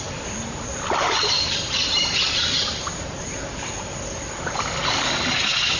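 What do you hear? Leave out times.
Creek water splashing and sloshing as a man wades and works with his arms in it, in a few louder bursts, with birds calling in the background.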